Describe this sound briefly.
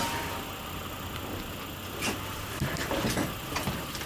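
Scattered light clicks and taps at irregular intervals.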